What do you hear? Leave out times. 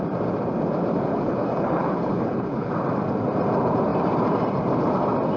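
Steady road noise inside a car cruising at about 70 km/h, picked up by a dashcam's microphone: an even rush of tyre and engine noise that swells gently now and then.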